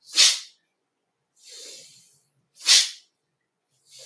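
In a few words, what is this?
breathing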